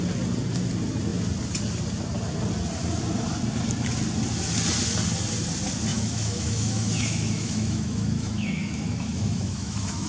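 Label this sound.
engine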